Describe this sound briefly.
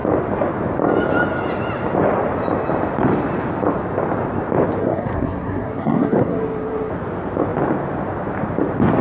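Fireworks and firecrackers going off all around, an irregular string of bangs and crackles with no pause.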